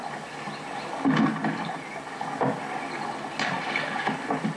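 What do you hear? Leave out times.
Rustling and snapping of branches and debris underfoot.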